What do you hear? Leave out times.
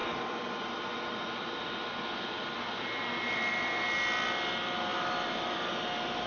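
Table saw motor and blade running steadily while the blade is cranked up into a scrap-wood sacrificial fence.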